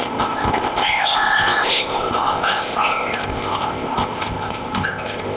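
Several basketballs bouncing irregularly on a hard court as players dribble and shoot. Voices call out over the bouncing, with one held shout about half a second in.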